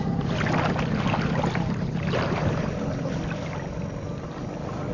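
Lake water splashing and lapping as a Labrador swims towing an orange rescue ring, busiest in the first couple of seconds, over a steady low hum.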